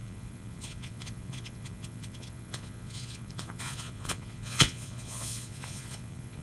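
Pages of a thick paper LEGO instruction booklet being flipped and riffled by hand: a run of quick, soft papery flicks, with one sharper snap about four and a half seconds in.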